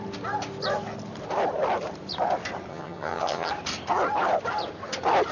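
A crowd of caged dogs barking and yelping over one another in short, overlapping barks.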